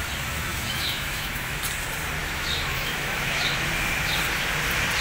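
A small bird chirping in the background: a short, high, falling chirp repeated about once a second, over a low steady rumble.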